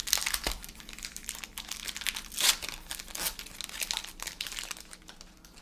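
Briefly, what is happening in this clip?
A Magic: The Gathering booster pack's foil wrapper crinkling and crackling as it is torn open by hand.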